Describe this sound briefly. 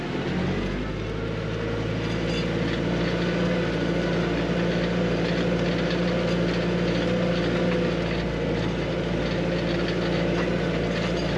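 Arbos 3055 tractor engine running under load, heard from inside the cab, as it pulls a disc harrow through wet soil.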